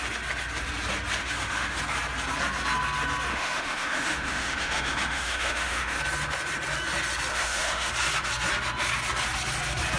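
Soapy sponge scrubbing the metal top of a Brastemp electric stove around the hot plates: a continuous scratchy rubbing made of many quick back-and-forth strokes.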